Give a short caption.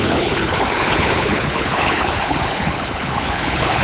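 Small waves washing up onto a coarse sand shore and draining back.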